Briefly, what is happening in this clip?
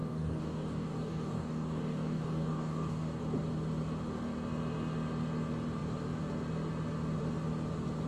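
Small cruiser's engine running steadily at low revs.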